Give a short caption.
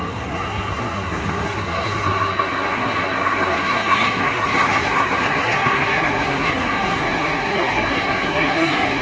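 Mixed freight train cars rolling past on the rails.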